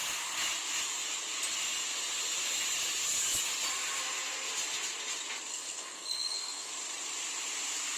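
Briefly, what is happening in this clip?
Steady rushing road and wind noise of a vehicle driving slowly along a road.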